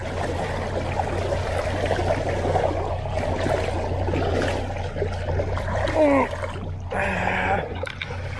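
Water rushing and splashing around a large tarpon's head as it is held alongside a slowly moving boat to revive it. The low, steady hum of the idling boat motor in forward gear runs underneath.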